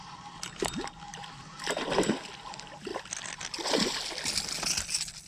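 A small striped bass splashing at the water's surface in several short spurts as it is reeled in to the bank.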